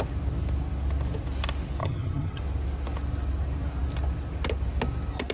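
Painted plastic mirror cap being pressed onto a Toyota Corolla's side-mirror housing: a handful of short sharp clicks and snaps as its tabs seat, the loudest a quick cluster near the end, over a steady low hum.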